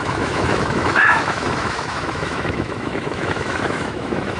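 Wind rushing over the microphone and skis sliding and scraping on groomed spring snow during a downhill run.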